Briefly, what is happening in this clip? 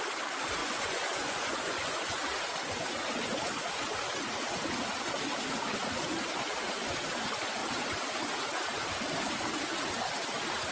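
Shallow rocky stream running and trickling over stones, a steady even rush of water.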